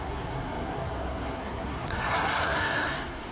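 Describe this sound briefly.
Glass laboratory glassware being handled.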